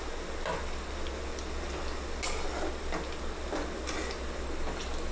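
Pakodi deep-frying in hot oil in a kadai, a steady sizzle, with a metal spoon clicking and scraping against the pan about five times as the fritters are stirred.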